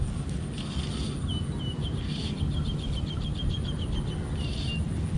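A small animal calling in a rapid run of short high chirps, about five a second. The calls start about a second in and stop near the end, over a steady low rumble.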